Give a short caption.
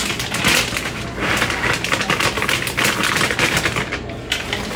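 Plastic bag of shredded cheese crinkling and rustling as it is tipped and shaken out over a pot, a dense run of fine crackles.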